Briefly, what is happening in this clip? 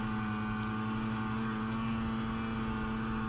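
Polaris snowmobile engine running under steady throttle.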